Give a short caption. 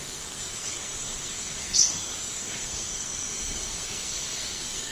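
Outdoor ambience: a steady high drone of insects.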